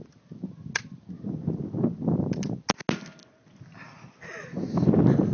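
A .45-calibre percussion-cap black powder rifle: a click as the hammer falls on an old, damp cap that fails to fire, then the hammer is cocked again and a single sharp shot goes off about two and a half seconds in. A louder rough noise follows near the end.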